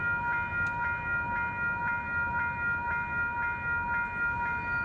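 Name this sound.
level crossing bell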